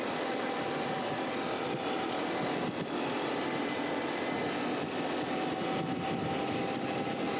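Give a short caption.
ATV engine running steadily at speed while towing a kayak on a rope through snow, with a held whine that wavers slightly in pitch.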